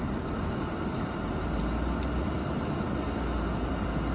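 1989 Mercedes-Benz 560 SEL driving, heard from inside the cabin: a steady low rumble of its V8 engine and tyre noise.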